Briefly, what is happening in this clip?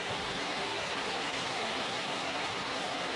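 Sea surf washing on a beach.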